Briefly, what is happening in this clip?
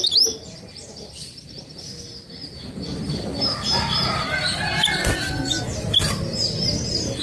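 Minivet (mantenan) singing.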